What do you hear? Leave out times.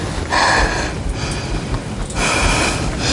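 A woman breathing heavily in distress.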